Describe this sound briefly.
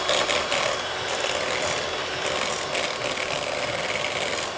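Electric hand mixer beating egg whites in a stainless steel bowl.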